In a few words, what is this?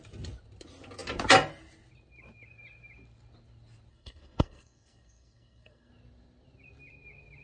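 brush and jar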